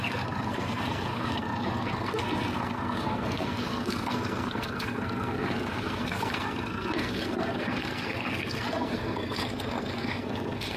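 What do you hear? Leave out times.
Tractor engine running steadily to drive a tubewell pump, with water gushing from the pump's outlet pipe.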